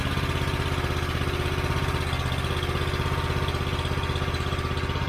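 Honda single-cylinder engine on a hydraulic log splitter running steadily just after being pull-started, with an even, rapid chug.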